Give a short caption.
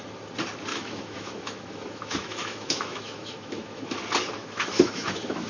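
Irregular knocks, taps and scuffs of hands and shoes against a door frame and closet doors as a person braces and climbs between them.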